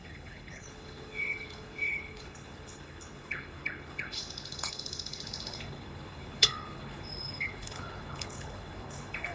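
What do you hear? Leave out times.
Birds chirping and calling, short chirps and quick sweeping notes scattered throughout, with a few sharp clicks and taps.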